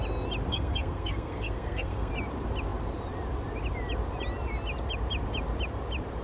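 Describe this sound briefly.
Common redshank calling.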